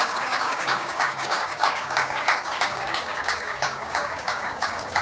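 Audience applauding, many hands clapping at once, gradually dying down.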